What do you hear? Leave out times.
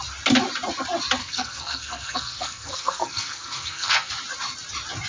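Chickens clucking around a feeder as feed is thrown to them.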